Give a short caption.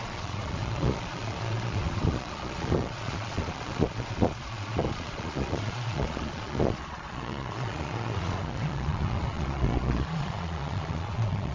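Motorboat running at speed, heard from aboard: a steady engine drone under rushing water and wind noise on the microphone.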